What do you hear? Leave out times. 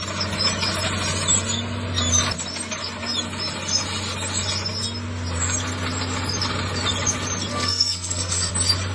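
Heavy diesel engine of a Komatsu D51PX bulldozer running steadily under load.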